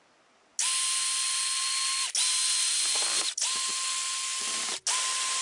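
Cordless drill-driver backing screws out of a plywood crate lid: its motor runs with a steady high whine in four runs of about a second and a half each, with brief stops between.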